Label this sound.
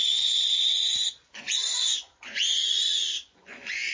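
piglet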